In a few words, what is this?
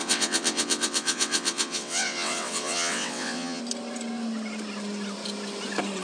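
hand tool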